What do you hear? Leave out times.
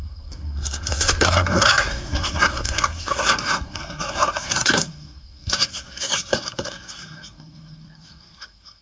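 Crackle and rustle of kraft cardboard being handled and pressed, with the short tearing sound of liners being peeled off double-sided tape strips, as a small cardboard box is stuck together edge to edge.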